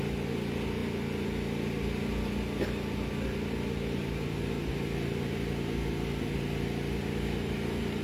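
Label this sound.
hum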